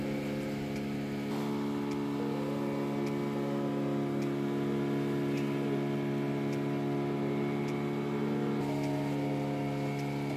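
Small fishing boat's engine running steadily under way at cruising speed, its pitch shifting slightly about a second in and again near the end.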